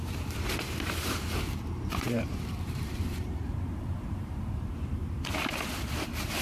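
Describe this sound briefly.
Thin plastic trash bags crinkling and rustling as hands dig through them.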